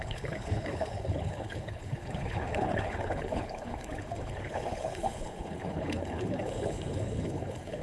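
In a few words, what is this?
underwater bubbles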